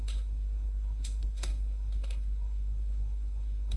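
Computer keyboard being typed on, with several irregularly spaced keystrokes as an email address is entered, over a steady low hum.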